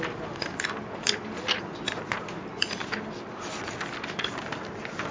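A string of irregular, light clicks and ticks over a faint steady hiss.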